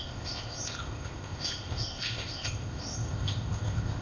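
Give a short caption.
Spoon and chopsticks clinking against a ceramic rice bowl during a meal.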